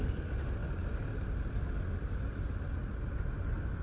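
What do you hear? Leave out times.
Tour coach's diesel engine running low and steady as the bus rolls up a ferry's steel loading ramp.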